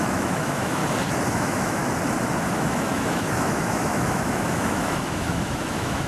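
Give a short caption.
Whitewater of the Tamuja river rushing over rocks and through small cascades: a steady, full hiss of running water.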